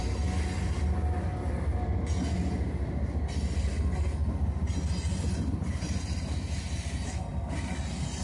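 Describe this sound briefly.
Freight train passing close by.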